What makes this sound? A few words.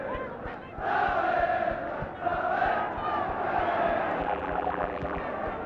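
crowd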